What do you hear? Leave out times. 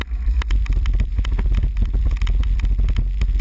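Bicycle rolling over cobblestones, heard through a camera mounted on the bike: a loud, constant low rumble with a dense rattle of small jolts.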